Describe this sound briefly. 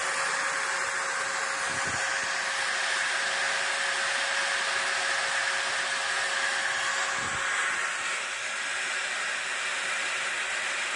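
Electric router motor on a CNC mill running steadily at high speed while its bit shaves pink foam on a turning rotary table, during a slow, light finishing pass.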